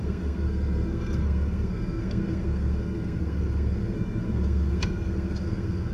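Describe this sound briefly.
Lobster boat's engine running steadily, with wind buffeting the microphone and a few faint knocks of traps on the deck.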